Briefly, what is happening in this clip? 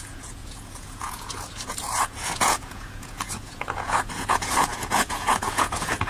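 Scissors snipping through paper glued onto a card, trimming the excess along its edge.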